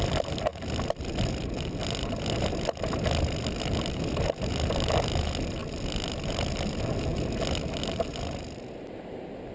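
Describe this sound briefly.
Libre Vmax kite buggy rolling fast over sand on its wide balloon wheels: wind rushing over the buggy-mounted camera's microphone, with low rumble and frequent knocks from the wheels and frame over bumps.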